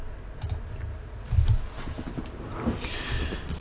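A few faint, scattered clicks from a computer's mouse or keys as a chess board on screen is flipped and set up, with a short soft hiss about three seconds in.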